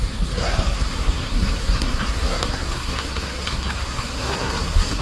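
Mountain bike being ridden along an overgrown trail: a steady low rumble of wind on the microphone, with scattered ticks and rattles from the bike over the rough ground.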